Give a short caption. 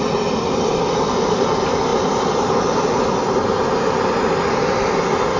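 Handheld gas blowtorch burning steadily as its flame heats the aluminium CVT crankcase cover around the bearing seat, expanding the seat so the new bearing can be fitted.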